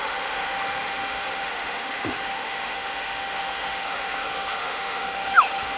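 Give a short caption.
Handheld hair dryer running steadily with a constant motor whine while blowing into a Siberian husky's coat.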